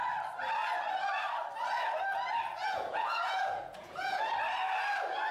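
Many high-pitched voices laughing and shrieking together, with a brief lull about three and a half seconds in.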